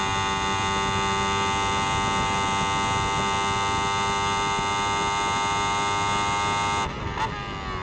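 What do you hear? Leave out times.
Single-seater race car engine heard onboard, accelerating hard through the gears: the pitch climbs.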